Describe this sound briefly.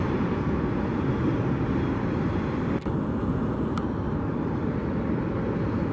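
Airbus A330-243's Rolls-Royce Trent 700 jet engines heard as a steady, low-pitched rushing noise while the airliner lands and rolls out along the runway.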